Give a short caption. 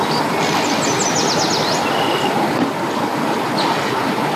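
Steady rushing outdoor background noise.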